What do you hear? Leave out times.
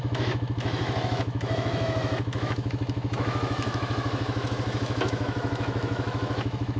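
Quad (ATV) engine idling steadily, with a few light clicks and knocks over it.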